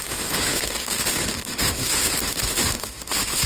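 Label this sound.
cellophane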